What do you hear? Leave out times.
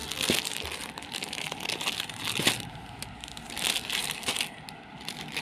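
Clear plastic garment packaging crinkling as wrapped packets are picked up, flipped and slid over one another. The sound comes in irregular rustles and sharp crackles.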